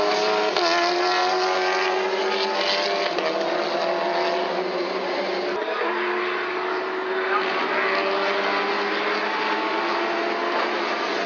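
Audi RS3 LMS touring cars' turbocharged four-cylinder engines running at racing speed. The note holds fairly steady with slow slight rises and falls, and breaks off abruptly about five and a half seconds in before going on.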